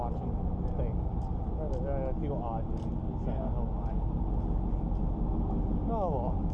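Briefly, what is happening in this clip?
Steady rumble of city street traffic, with brief indistinct voices.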